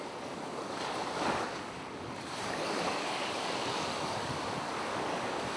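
Ocean surf washing in a steady rush that swells and ebbs, with a slightly stronger surge about one and a half seconds in.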